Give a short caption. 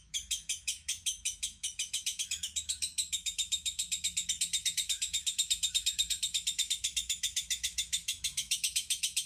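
A caged masked lovebird chattering in one long, unbroken, rapid string of high notes.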